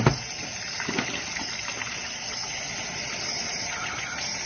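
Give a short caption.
Hot water tap running in a steady stream into a stainless steel sink, splashing over a plastic washing machine detergent drawer being rinsed.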